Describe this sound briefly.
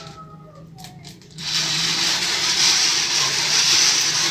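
Coffee beans crackling and rattling as they tumble in a hand-cranked drum roaster over a wood fire: the dense, steady cracking marks the roast reaching the point to take it off.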